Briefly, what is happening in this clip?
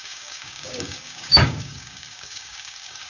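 Onion and carrot frying in a pan, a steady sizzle throughout. Occasional sharp clatters and knocks ring out over it, about eight in all.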